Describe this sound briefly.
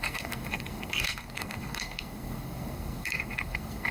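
Irregular sharp metallic clicks and clinks of small steel parts being handled and fitted by hand.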